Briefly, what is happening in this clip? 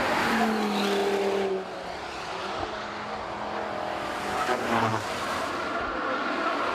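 Audi TT RS prototype's turbocharged five-cylinder engine accelerating hard past on track, its pitch rising through the revs several times over as the car passes again.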